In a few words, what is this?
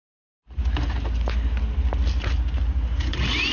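shop vacuum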